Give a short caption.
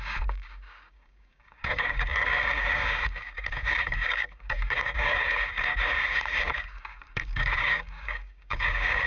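Snow shovel blade scraping and pushing snow over a hard surface, heard close up through the shovel itself.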